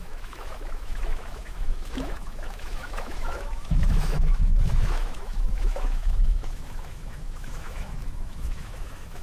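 Wind buffeting the microphone as a low rumble, with a heavier gust about three and a half seconds in, and faint knocks and rustling from the camera being handled and moved.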